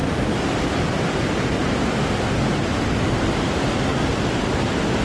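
Fast, shallow brook water rushing over rocks in a riffle, a steady even rush close around the listener.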